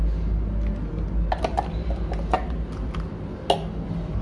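A few sharp taps and clicks from a steel mixer-grinder jar as thick green mint-coriander paste is tipped and knocked out onto fish pieces in a plastic bowl, the loudest just after the start and about three and a half seconds in, over a low steady hum.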